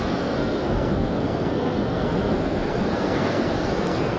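Ocean surf breaking and washing up the sand at the water's edge, a steady rush of water.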